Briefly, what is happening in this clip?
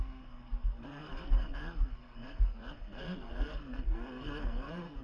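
Dirt bike engine heard close from the rider's helmet camera, revving up and down constantly under hard throttle on a rough hill climb.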